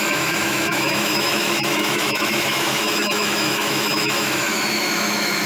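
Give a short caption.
Electric food processor motor running steadily as it mixes flour into the butter-and-sugar mixture to form cookie dough.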